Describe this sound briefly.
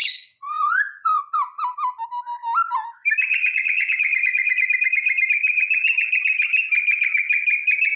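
White-rumped shama singing. It opens with a run of sharp whistled notes that sweep downward, and some lower warbling.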